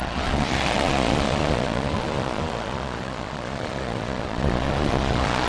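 Ocean surf breaking and washing up the sand, with strong wind buffeting the microphone in a low rumble.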